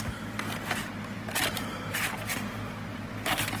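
Handling noise of a VHS cassette and its cardboard sleeve: a few sharp clicks, the loudest about one and a half seconds in, with light rustling between.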